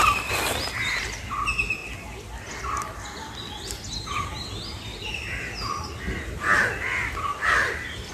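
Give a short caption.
Several birds calling with short chirps and trills, and a few steps crunching on dry leaf litter.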